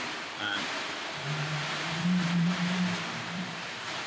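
A short 'um', then a person's low, hummed 'mmm' held for about two seconds, over a steady background hiss.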